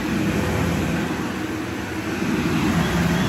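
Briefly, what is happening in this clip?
Upright vacuum cleaner running on carpet, its motor and brush roll making a steady noise.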